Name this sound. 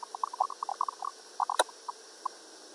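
computer mouse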